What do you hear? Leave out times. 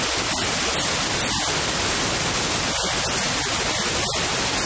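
Steady static hiss spread evenly from low to high pitches, with no speech heard.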